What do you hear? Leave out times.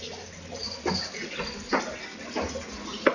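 A wild otter and a cat wrestling on wooden decking: bumps, scuffles and knocks on the boards, with intermittent high-pitched squeaking that starts and stops.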